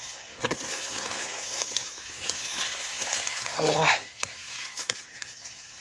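Footsteps and rustling through dry grass and undergrowth, with scattered snaps of twigs and stems, and a brief grunt-like voice sound about four seconds in.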